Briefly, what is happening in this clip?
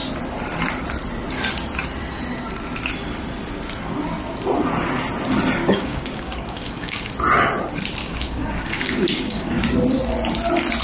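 A hand squishing and kneading chicken strips through a wet batter of egg, cornstarch, flour and oil in a steel bowl: faint, irregular wet squelching.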